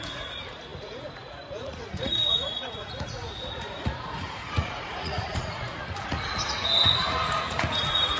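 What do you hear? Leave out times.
Volleyballs being struck and bouncing on a hardwood gym floor in a large echoing hall.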